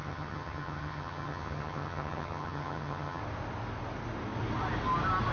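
City street ambience: a steady low hum of traffic. It grows louder near the end, where a voice comes in.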